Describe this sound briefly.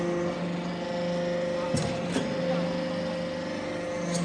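Aluminum-chip hydraulic baler and its chip conveyor running with a steady machine hum.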